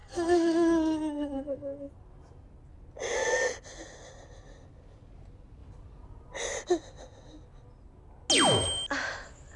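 A woman crying: sobbing gasps and a drawn-out wailing cry that falls in pitch, then more sobbing breaths. Near the end a loud sweep falls steeply in pitch.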